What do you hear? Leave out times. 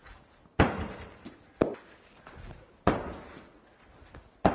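Tennis balls thudding onto an indoor artificial-turf cricket pitch and off a cricket bat in back-defensive shots.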